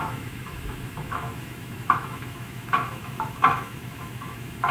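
Floating plastic marble-run balls knocking against one another and the side of a clear tub of water: about seven faint, sharp clicks at uneven intervals.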